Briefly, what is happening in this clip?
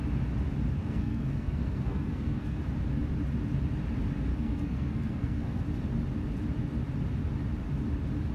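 Running noise of a Hitachi intercity train at high speed, heard inside the carriage: a steady, loud low rumble of the wheels on the rails, with a few faint ticks.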